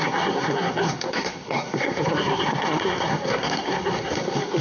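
Chef's knife rapidly slicing roasted, peeled chestnuts on a wooden cutting board: a quick run of blade taps on the board, with a couple of louder knocks about one and a half seconds in.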